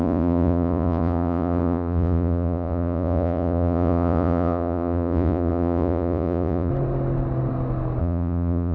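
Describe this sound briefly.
Lotus Elise S2 engines accelerating hard, heard from inside the tailing car. The engine note climbs in long rises through the gears.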